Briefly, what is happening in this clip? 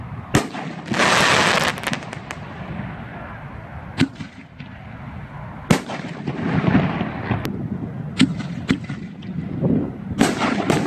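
Mad Ox Raging Bull consumer artillery shells going off: several sharp bangs.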